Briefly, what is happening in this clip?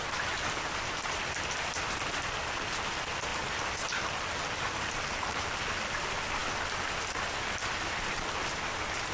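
Heavy rain falling steadily, a constant hiss with many sharp drop hits scattered through it.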